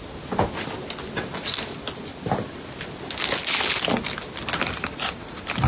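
A hand rummaging through a bin of tangled old eyeglass frames, with faint scattered clicks and rustles that are busiest about three seconds in.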